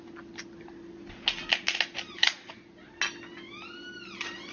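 King crab leg shell cracking and snapping as it is pulled apart by hand: a series of sharp clicks and cracks, bunched about halfway through. Near the end comes a brief high squeak that rises and falls.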